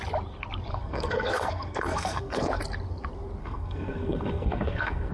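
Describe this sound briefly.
Water splashing and handling noises as a caught zander is landed on an inflatable packraft.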